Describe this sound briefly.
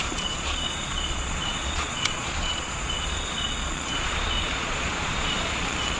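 Crickets chirping at night.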